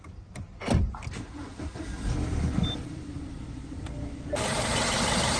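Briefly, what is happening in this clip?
BMW petrol engine started with the push button, its first start on freshly fitted ignition coils and spark plugs.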